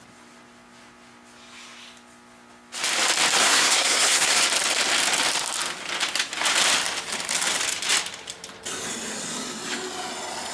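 Newspaper sheets rustling and crinkling loudly as they are handled and pulled away, starting about two and a half seconds in and lasting some six seconds, then a softer rustle. Before it, only a faint steady hum.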